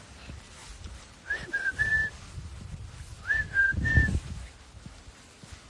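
A person whistling a short three-note call twice, each time a quick upward slide followed by two held notes. A low rumble of handling noise on a handheld phone's microphone runs underneath and is loudest during the second call.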